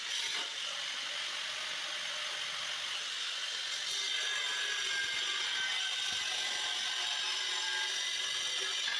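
Handheld angle grinder cutting through a floor tile: a loud, steady, high-pitched grinding whine, the disc biting into the tile throughout.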